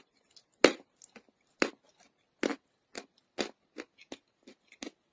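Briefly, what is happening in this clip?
Chalk being bitten and chewed: many short, irregular crunches.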